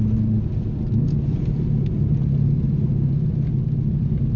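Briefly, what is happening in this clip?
Car engine running while driving, heard from inside the cabin, its note rising and falling as the engine speed changes.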